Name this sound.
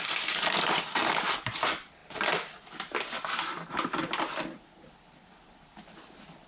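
paper bag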